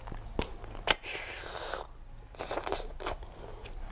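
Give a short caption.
Close-miked eating of snail curry with rice and salad.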